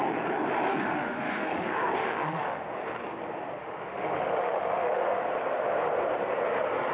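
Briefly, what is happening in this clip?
F-15 Eagle fighters' twin turbofan engines at take-off power, a steady loud jet rumble heard from a distance as the jets roll down the runway.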